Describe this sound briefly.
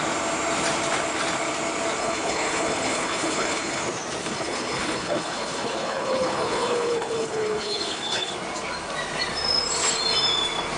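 Alexander Dennis Enviro400 double-decker bus driving, heard from inside on the lower deck: a steady whine from the drivetrain over engine and road noise.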